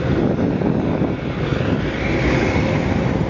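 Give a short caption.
Street traffic: a steady low rumble of passing vehicles.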